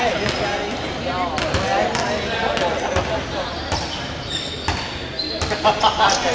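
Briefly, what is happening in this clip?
A basketball bouncing now and then on a hardwood gym floor, over the indistinct voices of players calling out on the court.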